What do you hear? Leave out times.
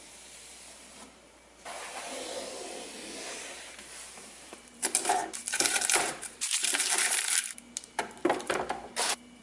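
A cloth rubbing across a cabinet shelf as it is wiped clean.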